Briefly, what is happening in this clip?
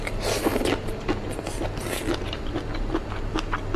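Close-miked biting and chewing of soy-marinated whole shrimp, with irregular wet clicks and crunches as the shells are bitten and pulled apart by hand.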